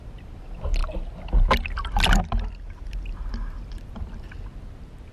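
Muffled underwater rumble, then water splashing and sloshing as a spearfisher comes up through the surface. The splashes are loudest in a cluster about one to two and a half seconds in, then settle to a lapping wash.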